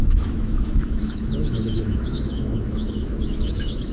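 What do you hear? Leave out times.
Small birds chirping in quick, twittering notes, over a low, uneven rumble of wind on the microphone.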